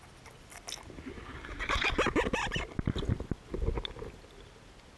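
GoPro's waterproof housing knocking and scraping against the ice walls of a fishing hole as it floats and swings. A flurry of clicks and crunchy knocks starts about a second in and is loudest and sharpest between two and four seconds.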